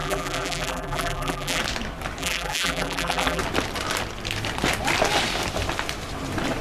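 A clear plastic bag holding a paper manual rustling and crinkling as it is handled, with one louder crackle about two and a half seconds in.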